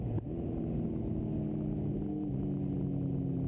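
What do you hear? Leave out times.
Honda CBR1100XX Blackbird's inline-four engine heard onboard at track speed under steady wind noise. The engine note dips briefly, climbs slowly and holds.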